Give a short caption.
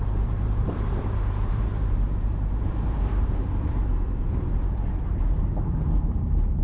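BMW Z4 convertible's engine running under steady load, with road and wind noise.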